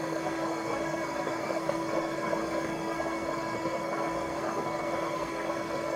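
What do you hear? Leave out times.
Bubbling foot spa running: a steady motor hum under continuous bubbling and crackling of soapy water and foam.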